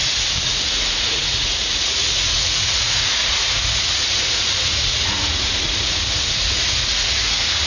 Hansaviertel, Berlin, Deutschland - sandblasting fronts
Berlin, Germany, 14 April 2016